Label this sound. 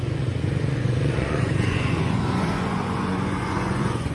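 motor scooter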